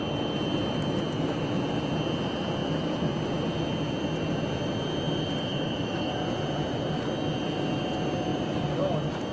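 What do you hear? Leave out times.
Steady running noise of a small vehicle, with faint, steady high whines over it.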